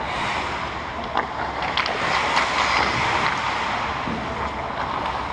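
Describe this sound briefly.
Ice hockey skates scraping and carving the ice, with scattered sharp clacks of sticks and puck.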